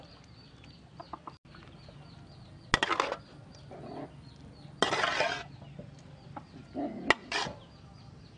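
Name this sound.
spatula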